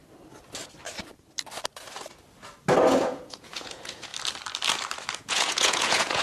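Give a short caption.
Plastic packaging crinkling and rustling as fan parts are unwrapped and lifted from their box, with a few light clicks.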